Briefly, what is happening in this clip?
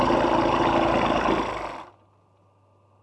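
Sewing machine stitching free-hand embroidery.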